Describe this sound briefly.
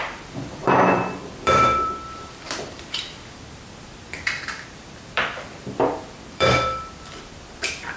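Eggs cracked one after another against the rim of a porcelain mixing bowl. There are sharp knocks, three of which leave the bowl ringing briefly with a clear tone, and softer crackling of shells being pulled apart in between.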